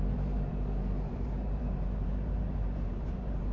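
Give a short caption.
A duster rubbing across a whiteboard in continuous wiping strokes, a steady scrubbing noise over a low steady hum.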